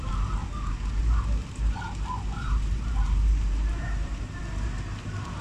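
Steady rain falling on roofs and pavement: an even hiss and patter over a constant low rumble.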